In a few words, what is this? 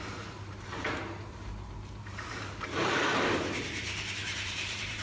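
chalk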